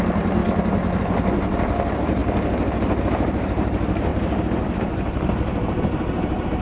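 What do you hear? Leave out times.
Polaris Ranger side-by-side on snow tracks, its engine running with a fast, even pulse that slowly grows quieter.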